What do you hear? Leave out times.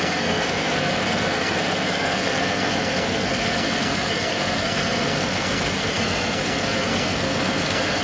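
Snowblower engine running steadily at a fast, even firing beat.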